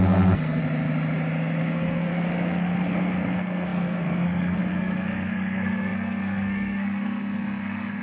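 RED A03 V12 diesel aircraft engine running with its propeller, loud and steady, on a test stand. About half a second in it gives way to the same engine in a Yak-52 trainer: a steady propeller-engine drone whose pitch rises slowly as the plane rolls off down the runway.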